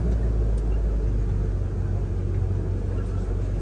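Open-sided safari truck driving along a rough dirt track, heard from inside: a steady low engine and road rumble.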